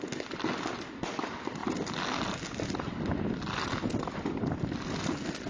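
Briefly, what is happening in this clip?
Fireworks.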